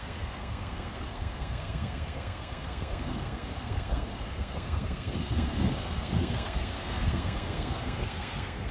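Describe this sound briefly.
Wind buffeting the microphone: a steady, uneven low rumble with a faint hiss above it.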